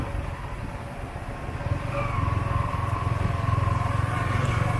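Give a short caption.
Motorbike riding at low speed through town traffic: its engine running steadily under a constant low rumble of road noise.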